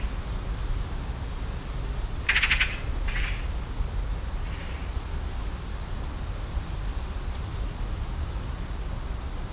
cologne, weiden, rilkestrasse, elster
elster in baum in einem garten, laut signal gebend, ein pkw fährt vorbei, das rauschen des windes in den birkenbäumen
soundmap nrw - social ambiences - sound in public spaces - in & outdoor nearfield recordings